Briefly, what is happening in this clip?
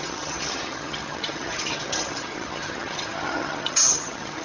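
Chopsticks clicking against bowls and dishes while eating.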